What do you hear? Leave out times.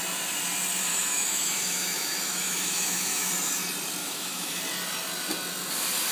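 Glass edge grinding machine running, its grinding wheel working the edge of a glass piece with a steady high grinding noise over a motor hum.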